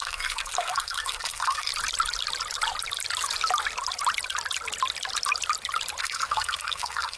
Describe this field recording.
The Loire river is a well known place, considering that there's a lot of touristical places : old castles, the beautiful weather and the overall beauty of its natural sites. This makes a good presage for a soundscape. However this recording was difficult to achieve. Indeed, on the Tours city outskirts, Loire river is extremely quiet, it's a lake without waves. In addition, important roads border the banks. Because of the cars, to record near an island is almost mandatory. Luckily, I was able to find the perfect place in Saint-Genouph village : beautiful, calm and representative of the river. La Loire est un fleuve très connu du grand public, étant donné les symboles qu'il véhicule : la présence des châteaux, le beau temps, la beauté générale de ses sites naturels. Cela fait de jolis atouts en vue de la constitution d'un paysage sonore. Pourtant cet enregistrement s'est avéré difficile à réaliser. En effet aux abords de Tours, la Loire est extrêmement calme.